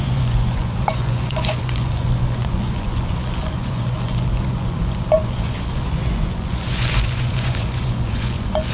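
Wild raspberries being picked by hand into an enamel camp mug: faint rustling of leaves and stems, with a few light clinks on the mug, the clearest about five seconds in. A patch of louder rustling comes near the end.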